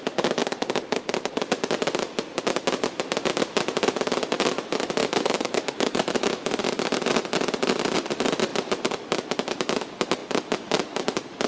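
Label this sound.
fireworks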